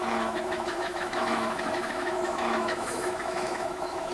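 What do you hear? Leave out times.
Great blue heron chicks giving a faint, rapid clacking chatter of begging calls as the parent feeds them at the nest. A steady hum runs underneath.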